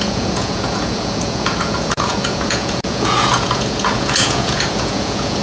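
A few light, irregular metallic clicks and ticks as the small metal weights of a string trimmer's head are handled and hooked into place, over a faint steady hum.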